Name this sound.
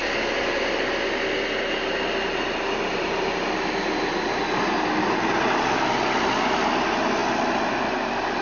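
road roller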